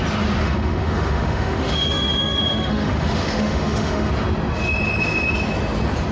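Freight train of CSX covered hopper cars rolling past, a steady rumble of steel wheels on the rails. Two short, high-pitched wheel squeals, one about two seconds in and one about five seconds in.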